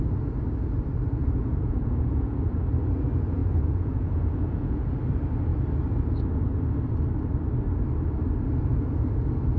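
Steady low rumble of a car being driven, road and engine noise heard from inside the cabin.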